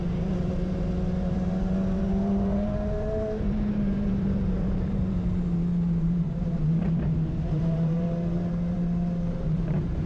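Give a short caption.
BMW S1000XR's inline-four engine running under way, its note rising under throttle and dropping back several times, with wind rush over the microphone.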